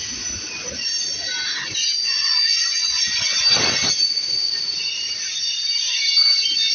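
Freight train tank cars rolling past at trackside: low rumble and clatter of the wheels and trucks under a steady high wheel squeal. A louder clank comes about three and a half seconds in.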